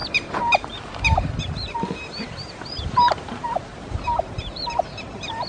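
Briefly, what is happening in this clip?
Domestic turkeys calling.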